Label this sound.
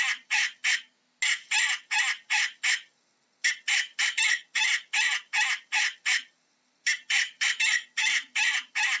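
falcon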